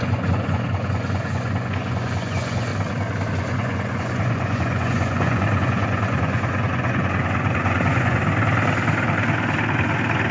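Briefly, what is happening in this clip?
Mahindra 415 DI tractor's four-cylinder diesel engine running steadily at low revs with a knocking diesel beat.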